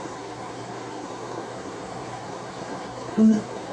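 Steady low room hiss with a faint hum, then a woman's short, loud 'mm' of satisfaction about three and a half seconds in, right after she drinks wine from a glass.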